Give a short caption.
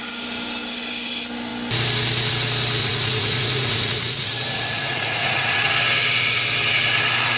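Belt grinder running with its steady motor hum while a forged high-carbon steel straight-razor blank, made from an old file, is pressed against the belt.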